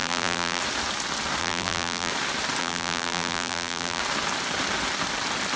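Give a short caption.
Steady rain falling, an even hiss of many drops.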